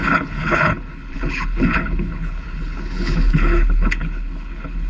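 Water rushing and splashing along the hull of a J/70 keelboat sailing fast downwind, swelling in several surges over a steady low rumble.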